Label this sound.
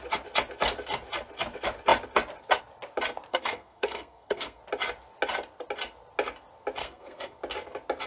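draw knife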